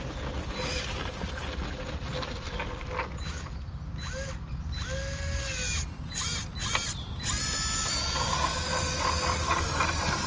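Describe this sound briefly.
Electric motor and gearbox of a 1/10-scale RC crawler pickup whining in short bursts as the throttle is worked while it climbs over rocks, the pitch rising and falling with each push, with occasional clicks and knocks.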